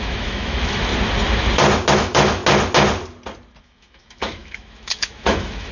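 Five rapid pistol shots, about three a second, from an unported Staccato C2 9mm handgun fired indoors, followed by a few fainter knocks.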